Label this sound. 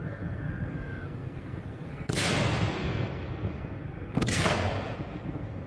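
fireworks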